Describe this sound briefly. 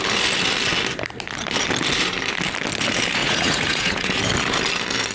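Small plastic Lego pieces clattering and rattling as they are tipped out of a cut-open parts bag.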